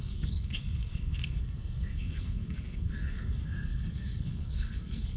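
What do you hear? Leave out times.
Small birds chirping and singing.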